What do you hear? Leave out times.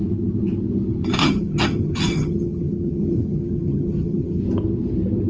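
Steady low hum of the cruise ship's engines and ventilation heard inside a cabin, with scattered light clicks and rustles as paper cards are picked up and handled.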